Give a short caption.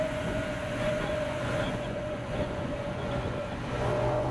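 Airbus A320neo's turbofan engines at taxi power close by: a steady whine over a broad rushing noise.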